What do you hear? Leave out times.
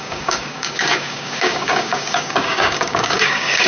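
Irregular clicks, knocks and light scrapes of a heavy valve amplifier's metal chassis being set down and nudged into place on a wooden board.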